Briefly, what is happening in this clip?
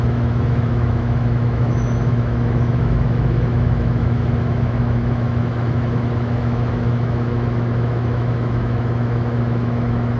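Maspion MV-300 NEX wall exhaust fan running in intake mode: a steady electric-motor hum with the rush of air through the blades.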